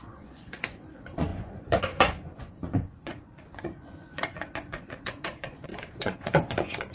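Wooden spoon beating eggs in a stainless steel mixing bowl, clicking and tapping against the metal sides in quick irregular strokes that come faster in the second half.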